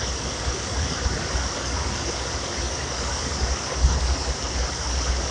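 Wind buffeting the microphone in irregular low rumbling gusts, stronger about three and a half seconds in and near the end, over a steady outdoor hiss.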